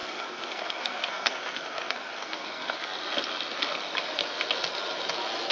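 N gauge model train running: the small electric motor of a Dapol Terrier 0-6-0 tank engine whirring, with its wheels and wagons clicking irregularly over the rail joints, growing slowly louder as it comes closer.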